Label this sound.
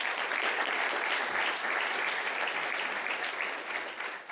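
applause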